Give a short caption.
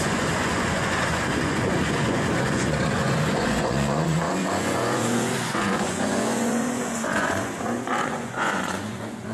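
Straight-piped Cummins L10 diesel in a Leyland truck, loud, revved again and again, its pitch climbing and falling.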